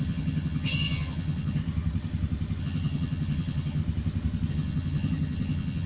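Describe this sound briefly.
Newborn kittens mewing while nursing.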